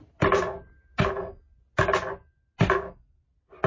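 Five sharp knocks on a tabletop, about one every 0.8 seconds, the last a little smaller: a hand striking the table in a stand test, to see whether a standing action figure stays up under the jolts.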